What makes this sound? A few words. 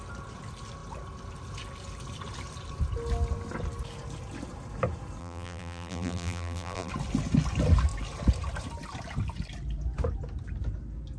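running tap water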